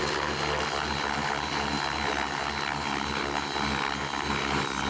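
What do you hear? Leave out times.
Align T-Rex 600E electric RC helicopter in aerobatic flight: a steady high whine from the motor and rotor head, with tones that slide up and down in pitch as the rotor is loaded and the helicopter swoops past.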